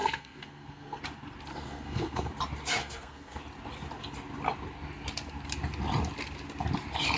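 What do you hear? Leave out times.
American bully dog eating raw pork taken from a hand: irregular wet smacking, licking and mouthing clicks, with little real chewing. A steady low hum runs underneath.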